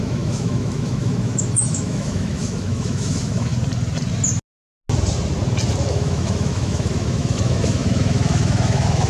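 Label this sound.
vehicle engine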